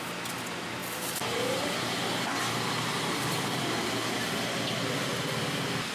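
A motor vehicle passing close by over steady street noise, swelling and then fading, with a sharp knock a little over a second in and another as it passes.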